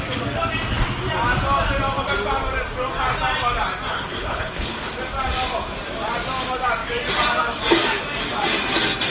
Tehran Province, Tehran, Sayyed Vali, Iran - Grand Bazaar Wagons
Bāzār e Bozorg - Grand Bazaar of Tehran is probably the biggest roofed bazaar in the world - a maze with about 10km of corridors.
Hand pulled carts are the most common method of transporting good within the bazaar.